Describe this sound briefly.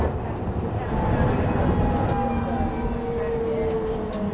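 Hiroshima streetcar running, heard from inside the cab.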